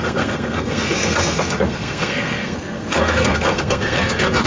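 Screwdriver blade scraping old paint off a metal mini lathe part clamped in a vise: scattered scratchy strokes, then a quick run of scrapes from about three seconds in.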